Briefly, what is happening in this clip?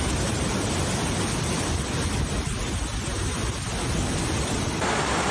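Loud, steady rushing of floodwater in the street along with heavy rain.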